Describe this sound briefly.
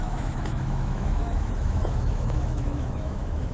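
Outdoor marina ambience: a steady low rumble with faint distant voices.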